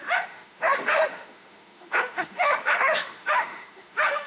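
A dog barking repeatedly in short, sharp barks, in quick clusters with a brief pause partway through.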